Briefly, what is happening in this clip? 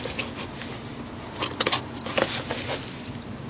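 Light, irregular clicks and taps of small objects being handled and moved on a workbench, over a low steady hum.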